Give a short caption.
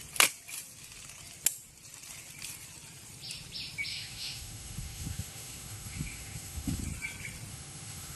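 A few sharp clicks as the air rifle is readied.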